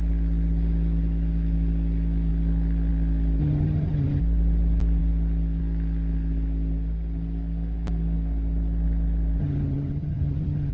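Dark, ominous sound-design drone: a deep, steady rumble with a low hum held above it. It starts abruptly out of silence, and two faint clicks come about three seconds apart.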